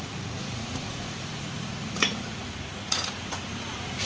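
Four sharp metal clicks and clinks in the second half, from the steel centre stand and its return spring being worked into place on a motorcycle, over a steady low hum.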